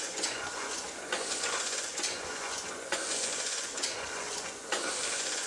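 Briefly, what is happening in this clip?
Letterpress printing press running: a rhythmic mechanical clatter with a hiss.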